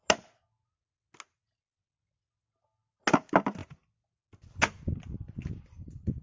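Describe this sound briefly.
Firewood being split on a chopping block: sharp knocks of blows on a log.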